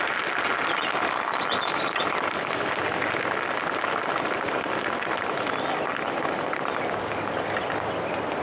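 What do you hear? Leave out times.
Prata flatbread sizzling in a hot grill pan on a portable gas stove.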